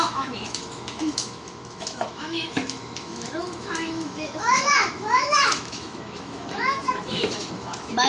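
Young girls' voices while they play, high-pitched and rising and falling, with a few light knocks in between.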